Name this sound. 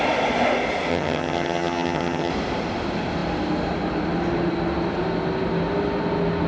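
train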